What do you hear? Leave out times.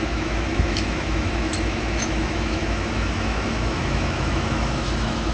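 Jackhammer breaking up hardened concrete inside a cement mixer drum. A steady machine hum with scattered clicks comes first.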